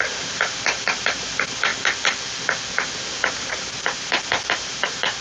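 Stylus tapping and clicking on an iPad's glass screen during handwriting: a quick, irregular run of light ticks, several a second.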